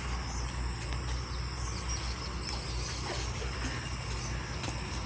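Field ambience: insects chirping steadily, with a low steady hum underneath.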